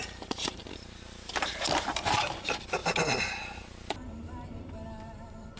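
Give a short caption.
Handling noise from a helmet-mounted action camera.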